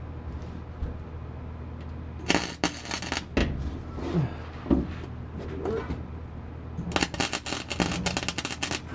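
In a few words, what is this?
welder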